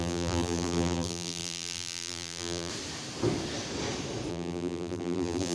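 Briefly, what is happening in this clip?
Metro train pulling out of the station: the cars rumble and rattle.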